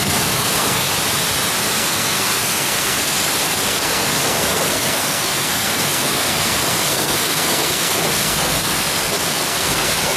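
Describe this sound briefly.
High-pressure spray wand at a self-serve car wash blasting water onto a car's body, a steady hiss of spray.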